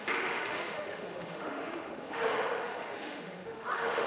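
Several people's voices in a large, echoing hall, with drawn-out vocal phrases starting shortly after the beginning and again midway.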